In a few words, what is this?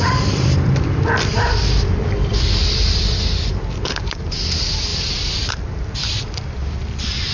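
spray can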